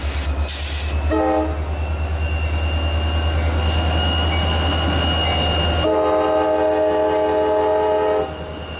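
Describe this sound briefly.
EMD GP40-2 diesel locomotive, its turbocharged 16-cylinder two-stroke prime mover running loud as it comes close.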